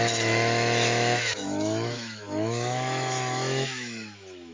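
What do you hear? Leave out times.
Petrol brushcutter cutting weeds and grass, its engine revving up and dropping back over and over as the throttle is squeezed and released.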